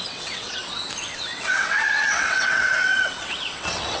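A rooster crowing once, one long call of about a second and a half near the middle, over faint scattered chirps of small birds.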